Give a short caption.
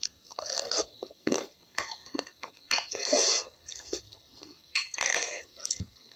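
A person chewing and biting food close to a clip-on microphone, in irregular crunchy bursts with sharp clicks between them. A faint steady high whine sits underneath.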